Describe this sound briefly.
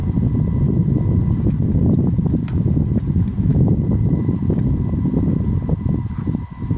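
Wind buffeting the microphone.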